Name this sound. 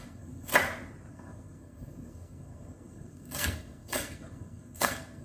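knife chopping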